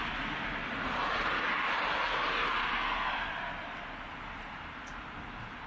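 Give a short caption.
Road traffic, with cars passing one after another. Each passing car brings a swell of tyre and engine noise, about seven in all, over a steady low rumble.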